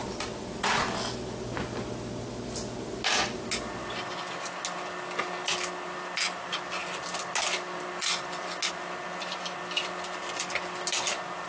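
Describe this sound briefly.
Scattered sharp clicks and light knocks of a metal fork working against a plastic instrument cluster as the gauge needles are pried off their stepper-motor shafts, with the loose needles tapped down on a wooden tabletop.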